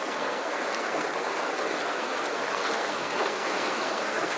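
Fast-flowing river rushing through whitewater riffles, a steady wash of moving water that cuts in abruptly just after the start.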